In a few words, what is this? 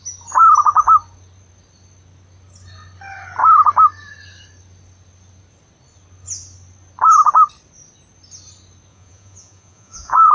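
zebra dove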